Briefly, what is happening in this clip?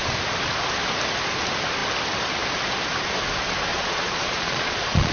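Recorded rain-and-thunder ambience: steady rain.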